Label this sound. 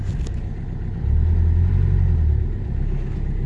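diesel engine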